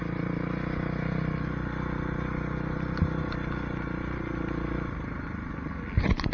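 Kawasaki motocross bike's engine running steadily at low speed while it is ridden slowly, with one sharp tick partway through. A few loud knocks come near the end, then the sound cuts off abruptly.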